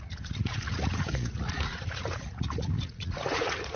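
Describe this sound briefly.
Hands splashing and squelching in shallow muddy water while digging for fish.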